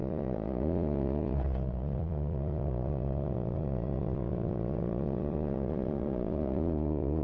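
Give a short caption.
BMW R nineT's 1170 cc boxer twin accelerating through the gears.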